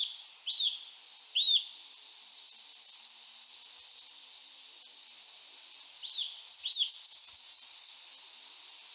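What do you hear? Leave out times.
Eurasian nuthatch singing.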